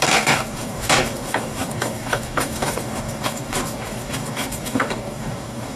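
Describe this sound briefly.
Small metal screws and a screwdriver being handled, giving sharp little clicks and rattles in several separate bursts, with quieter stretches between.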